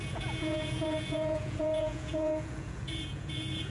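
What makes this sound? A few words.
car horn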